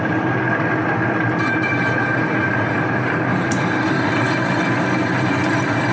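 Metal lathe, rated at 10 horsepower, turning a cast Volvo portal-axle stub axle while the cutting tool takes a heavy cut off its flange. Steady, even machine noise, with a high ringing tone from the cut coming in about one and a half seconds in.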